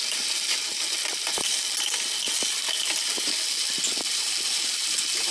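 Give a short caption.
A steel pot of Maggi noodles in spiced tomato-and-potato broth simmering, while a steel spoon scrapes and clinks against the pot as the noodles are stirred.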